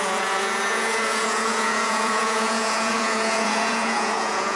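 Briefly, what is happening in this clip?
Several Rotax Max 125 cc two-stroke kart engines racing at once, their notes at different pitches rising and falling as the karts work through the corners.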